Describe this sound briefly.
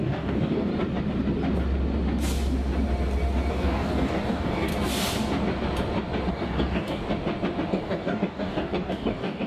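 Passenger coaches of a steam-hauled train rolling past, their wheels clattering steadily over the rails.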